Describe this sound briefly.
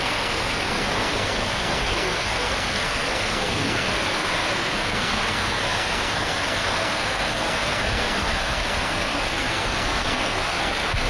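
A shallow rocky stream running steadily, a continuous rushing of water.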